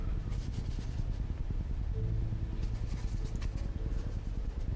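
A watercolour paintbrush scratching and scrubbing in short strokes as paint is worked, in a few brief patches over a low steady hum.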